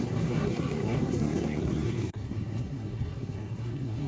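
Key duplicating machine running, its motor-driven cutter cutting a copy of a key from a blank. The sound steps down a little about two seconds in.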